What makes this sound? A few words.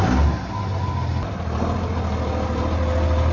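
diesel engine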